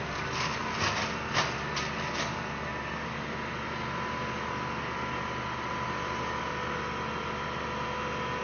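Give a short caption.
A steady mechanical hum, like a motor running, with a few short bursts of crackling, crunching noise.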